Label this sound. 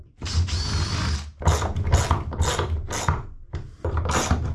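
power drill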